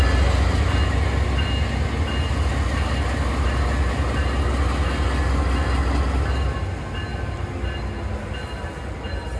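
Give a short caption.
Amtrak train locomotive running with a deep rumble and a steady high whine.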